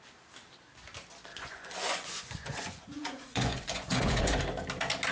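Handling noise: the phone rubbing and knocking against a wooden door surface, building to two loud scuffs about three and a half and four seconds in.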